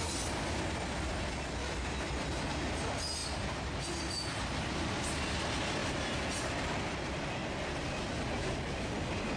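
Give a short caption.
Freight train cars (covered hoppers, tank cars and boxcars) rolling past close by: a steady rumble and clatter of wheels on rail.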